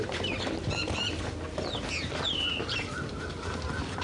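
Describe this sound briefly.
Farmyard background.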